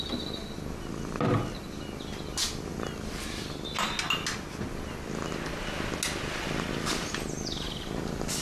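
Siamese cat purring steadily while being stroked. Kitchen clatter comes through it: a cupboard door and a few sharp knocks, the loudest about a second in.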